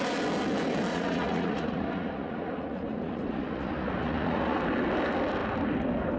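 F-16 fighter jet's engine with the afterburner lit during an aerobatic manoeuvre: continuous jet noise that eases slightly for a moment, then swells again.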